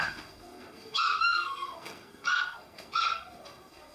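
A small dog barking in short, high-pitched yaps: a longer bark about a second in, then two single barks about two and a half and three seconds in.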